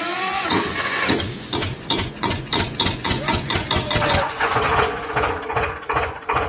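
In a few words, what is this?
tractor engine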